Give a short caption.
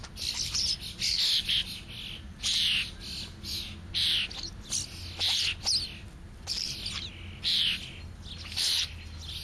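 A feeding flock of European starlings calling.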